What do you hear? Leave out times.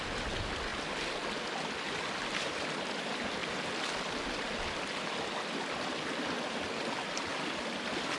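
Steady rush of a mountain stream flowing over rocks.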